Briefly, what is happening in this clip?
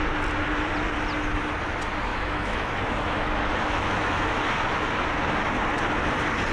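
Boeing 787-9 airliner's jet engines running at low taxi power as it rolls slowly past.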